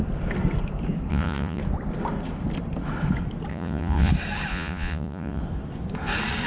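Fishing reel's drag screaming twice as a hooked fish pulls line off, a run of about a second starting about four seconds in and a shorter one near the end, over a low rumble of wind and water.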